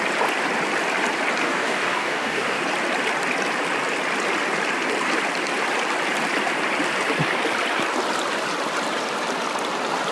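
Shallow river running steadily over stones, a constant even rush of flowing water.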